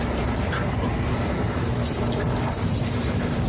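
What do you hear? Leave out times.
McNab dog barking over a steady rustling noise.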